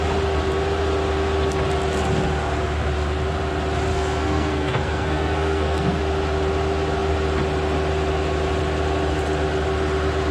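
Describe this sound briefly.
Bobcat S185 skid steer's diesel engine running steadily while the bucket works through brush.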